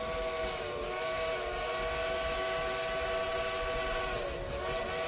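Steam whistle of Dollywood Express locomotive No. 192, a Baldwin 2-8-2, blowing one long blast that sounds several notes at once. The pitch sags briefly about half a second in and again near the end, over the rushing noise of the moving train.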